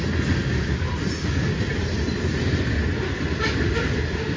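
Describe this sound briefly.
A freight train's covered hopper cars rolling past at close range: a steady rumble of steel wheels on rail with clickety-clack as the wheels pass over rail joints.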